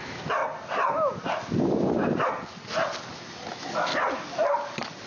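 A dog barking in short repeated barks, with a brief rushing noise about two seconds in.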